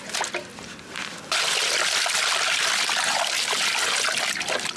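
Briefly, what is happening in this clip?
Water poured from a plastic jug into an aluminium basin of plucked whole chickens, splashing as hands wash them.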